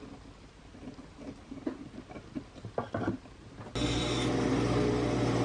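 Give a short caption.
Light pencil scratching as a pattern is traced onto a basswood block.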